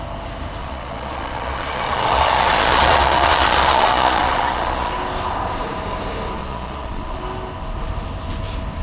interior train other train passes 1
field-recording, travel, light-rail, above-ground, overground, other-train-passes, underground, train-passing, tube, subway, travelling, other-train-passing, moving, train, metro, interior